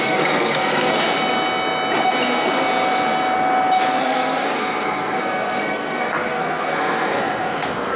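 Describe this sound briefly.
Electric forklift working under the load of a milling machine, its motor and drive giving a steady high whine of several fixed tones.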